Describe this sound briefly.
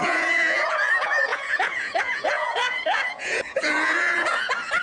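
Loud human laughter in quick repeated bursts, with some high shrieks mixed in.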